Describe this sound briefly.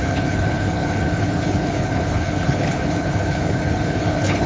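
Front-loading Privileg ProComfort 84614 washer-dryer washing, its drum turning laundry through water with a steady motor hum and whine.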